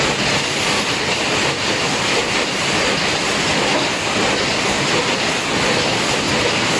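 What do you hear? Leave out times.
Several paper cup and bowl forming machines running together: a dense, steady mechanical clatter of rapid clicks and knocks.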